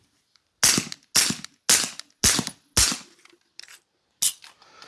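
Beretta M9A4 9mm pistol with a PWS BDE9 suppressor firing subsonic 147-grain rounds: five suppressed shots about half a second apart, then a fainter sharp click near the end.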